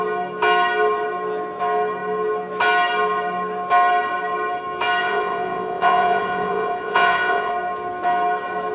Rue du Bourg, Messimy-sur-Saône, France - Sortie de messe de mariage - volée de cloche et applaudissement - départ des mariés.
Messimy-sur-Saône - place de l'église - 17/09/2022 - 13h
Sortie de cérémonie de mariage : volée de cloche et applaudissements - départ des mariés.
Pour Malo et Belén, en remerciement pour cette belle journée.
ZOOM F3 + Audio Technica BP4025
France métropolitaine, France, 17 September, 13:00